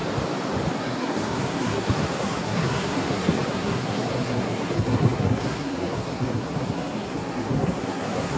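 Surf breaking and washing up on a sandy beach, a steady rush with uneven swells, with wind gusting on the microphone.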